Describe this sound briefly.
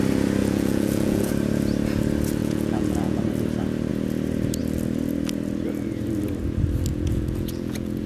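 Motor vehicle engines running and passing.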